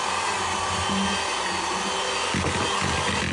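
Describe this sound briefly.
Electric hand mixer starting up and running steadily.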